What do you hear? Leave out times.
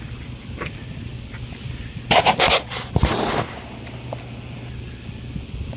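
Handling noise and footsteps from someone walking with a handheld camera.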